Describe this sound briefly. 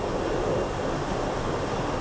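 Running noise inside a SEPTA Silverliner V electric multiple-unit railcar as it travels along the line: a steady, even rumble of wheels on the rails heard from the cab.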